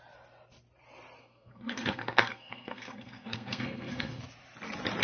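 Wooden toy trains being handled and pushed on wooden track: irregular clicks, knocks and rattles that start about one and a half seconds in, after a quiet start.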